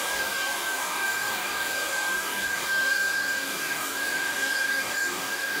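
Electric hardwood floor edger, a Clarke machine, running and sanding wood: its motor-cooling fan and dust-vacuum fan make a loud, steady noise with a constant high whine, over the grinding of the sanding disc on the boards.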